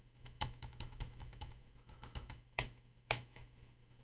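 Computer mouse button clicked quickly over and over, then a few single clicks, as blemishes are dabbed out one by one with a spot-removal brush. A faint steady low hum lies underneath.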